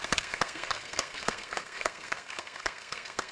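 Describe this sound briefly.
Audience applauding, a dense patter of many hands clapping that gradually dies away.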